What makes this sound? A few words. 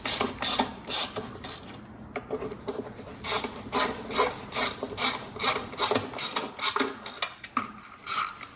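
ratchet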